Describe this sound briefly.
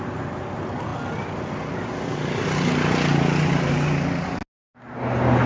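Road traffic.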